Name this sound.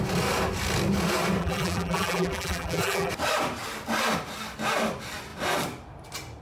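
handsaw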